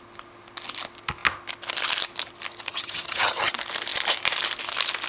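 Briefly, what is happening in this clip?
A 2009 SP Signature Edition football card pack's wrapper being torn open and crinkled.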